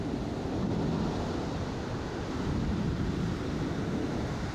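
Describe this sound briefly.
Ocean surf breaking and washing up onto a sandy beach, with wind rumbling on the microphone.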